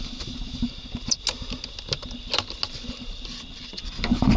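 Scattered sharp clicks and knocks of gear being handled at a utility vehicle's metal pipe rack. Near the end comes louder rustling and rubbing.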